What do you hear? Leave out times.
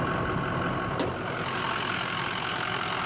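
Ford 6.0 Power Stroke V8 turbo diesel in a 2004 F-450 Super Duty idling steadily.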